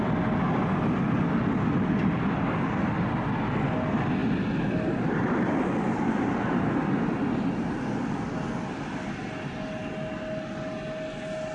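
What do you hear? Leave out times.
Jet airliner taking off under full thrust.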